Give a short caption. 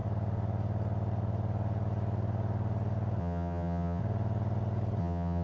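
Moto Guzzi California II's air-cooled transverse V-twin running steadily as the motorcycle cruises at an even speed, heard from the rider's seat.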